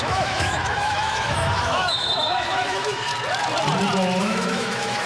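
Live arena sound of a professional basketball game: a basketball bouncing on the hardwood court amid voices in the hall, with a voice calling out more loudly from about three and a half seconds in.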